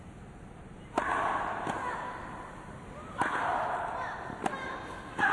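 Tennis rackets striking the ball in a rally: a serve about a second in, then three more sharp hits. Three of the hits are each followed by a player's drawn-out grunt.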